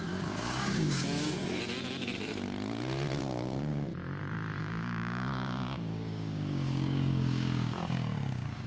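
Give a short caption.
Dirt bike engines revving on a dirt track, their pitch rising and falling over and over as the riders open and close the throttle.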